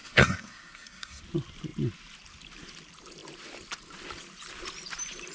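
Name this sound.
siphon pipe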